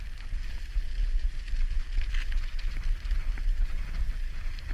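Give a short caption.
Riding a bicycle on a rough, wet lane: wind buffeting the camera microphone as a steady low rumble, over tyre noise and scattered small clicks and rattles from the bike.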